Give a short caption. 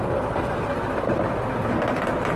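British Rail Class 14 diesel-hydraulic shunter running past.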